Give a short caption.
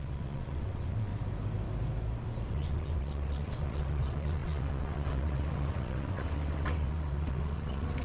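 Small FPV drone's motors and propellers whining, a steady high-pitched tone that wavers slightly with throttle.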